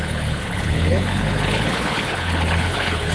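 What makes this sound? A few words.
tow truck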